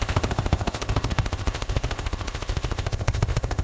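A news helicopter's rotor, heard from inside the aircraft, beating in a rapid, even chop over a low steady drone.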